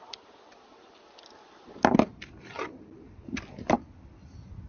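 A few knocks and clatters as a cordless drill and hand tools are picked up and set down on the motorhome's roof, the loudest about two seconds in.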